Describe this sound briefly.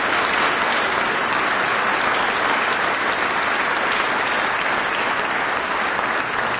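Audience applauding.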